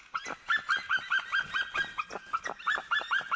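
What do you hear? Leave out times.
White-tailed eagle giving its yelping call at the nest.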